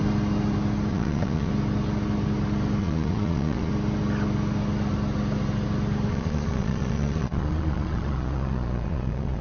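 KTM X-Bow GTX race car's Audi 2.5-litre turbocharged five-cylinder engine idling steadily.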